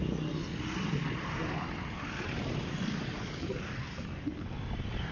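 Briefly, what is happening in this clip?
Wind buffeting a phone's microphone while riding a bicycle along a road.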